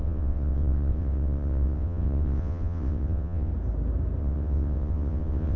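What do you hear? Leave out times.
Lorry engine and road noise heard inside the cab while driving along at a steady pace, a continuous low rumble.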